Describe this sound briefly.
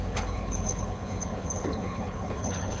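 Slow-rolling passenger train with its diesel locomotive running at a steady low hum. Wheels click over the rail joints and give short, thin squeals now and then.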